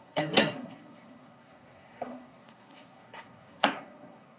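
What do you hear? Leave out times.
Hand tools on the steel loader bucket while bolting on hooks: scattered metal clinks and knocks of a wrench and socket.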